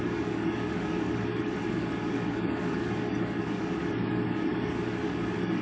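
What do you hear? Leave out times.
A steady, unchanging hum with hiss, a constant mechanical drone with no breaks.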